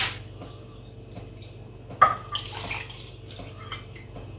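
Warm water poured from a measuring cup into a bowl, a brief splash at the start. About two seconds in, a sharp knock and a few lighter rattles of kitchen utensils on the worktop.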